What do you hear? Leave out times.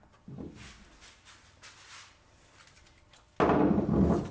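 Stainless steel retractable ratchet strap being pulled out, hooked and ratcheted tight over a wheel: clunks and rattling of the strap hardware.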